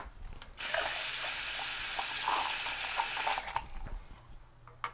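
Water tap running into a sink: it comes on about a second in, runs steadily for about three seconds and is shut off abruptly, followed by a few light knocks of handling.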